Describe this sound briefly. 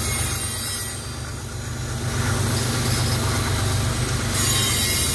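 Freight cars of a long mixed freight train rolling past a grade crossing: a steady low rumble of steel wheels on rail, with wheel squeal coming and going and a few sharp clanks.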